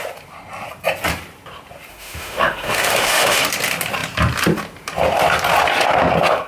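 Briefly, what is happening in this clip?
Cardboard box and plastic packaging being handled: rustling and crinkling in irregular bursts, with clicks and knocks as the parts are taken out and set down on a wooden desk.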